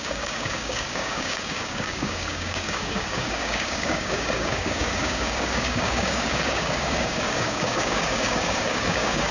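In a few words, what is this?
swimming splashing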